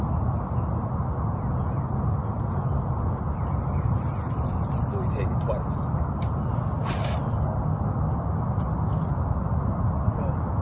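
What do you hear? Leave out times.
Steady high-pitched chorus of insects over a constant low rumble, with a few faint ticks.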